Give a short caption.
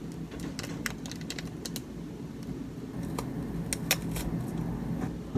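Chocolate biscuit wrapper being handled, giving faint scattered clicks and crinkles in short irregular bursts.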